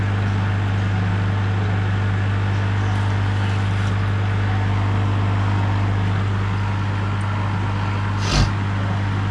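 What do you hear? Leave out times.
Aquarium power-head filter pump running with a steady low hum and a faint hiss of moving water.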